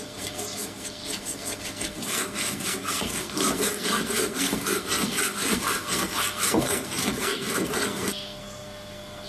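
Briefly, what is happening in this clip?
0000 steel wool and honing paste on a wooden stick scrubbing in and out of the pepperbox's iron barrel bores.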